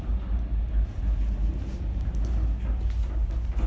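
Steady low rumble of a motorised car turntable rotating a car, with a few faint knocks from the handheld camera.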